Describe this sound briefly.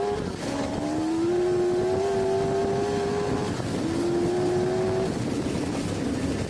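Kawasaki ZX-6R inline-four motorcycle engine in a homebuilt off-road buggy, running under way, its pitch rising and falling as the throttle is worked.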